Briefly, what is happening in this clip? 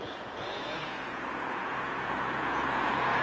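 Passing road traffic.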